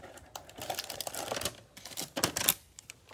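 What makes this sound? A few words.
plastic wrapper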